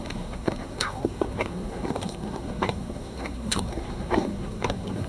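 A person biting into and chewing a fried pirozhok (Russian fried pie) close to the microphone, with wet mouth clicks and smacks at irregular intervals. The bite at the very start is the loudest sound.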